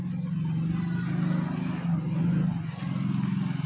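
Small motorcycle engine running at low speed close behind, a steady low hum.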